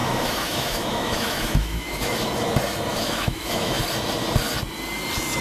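Vacuum cleaner running with a steady whine, its hose nozzle sucking up metal drill filings, with a few sharp ticks along the way.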